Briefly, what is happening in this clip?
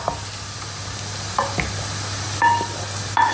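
Wooden spoon knocking and scraping against the rim of a frying pan as fried onions with tomato paste and pepper flakes are scraped into a pot of soup: sharp, irregular taps.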